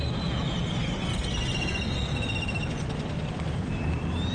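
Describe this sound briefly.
Outdoor ambience.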